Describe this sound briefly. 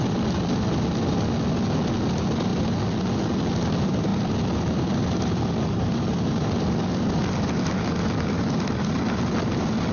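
Jet airliner's engines and rolling wheels heard from inside the cabin: a steady, loud low rumble that holds even throughout.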